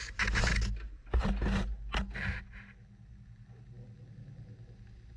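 Laundry tumbling in a front-loading washing machine drum, heard from inside the drum: a quick run of loud thumps and rustling as wet clothes fall against and rub over the camera, then, from about halfway in, the drum turning with a steady low hum.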